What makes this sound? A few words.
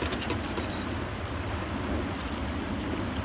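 river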